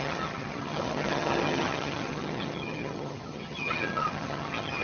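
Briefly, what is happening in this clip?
Sea water washing against a concrete seawall, a steady rush of small waves, with a few short high chirps now and then.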